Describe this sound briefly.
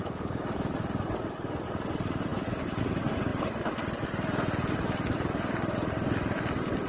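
Small motorcycle engine running steadily while riding, its pitch wavering slightly as the speed changes.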